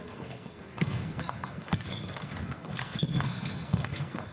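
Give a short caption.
Table tennis balls clicking off bats and tables from several matches in a sports hall, in an irregular patter of short, sharp pings, with players' voices in the background.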